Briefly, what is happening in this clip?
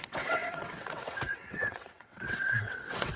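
Birds calling with a series of short, clear whistled notes.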